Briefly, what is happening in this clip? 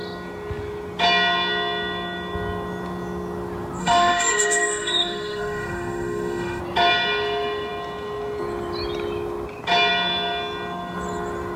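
Church tower clock striking the hour. Two strokes on a higher bell come first.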